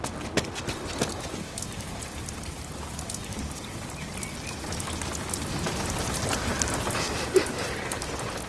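Rain falling on umbrellas: a steady hiss with many sharp drop hits, growing a little louder past the middle and cutting off suddenly just before the end.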